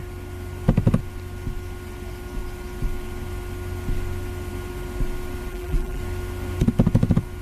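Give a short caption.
Clicks of a computer mouse and keyboard over a steady low hum with a few faint tones.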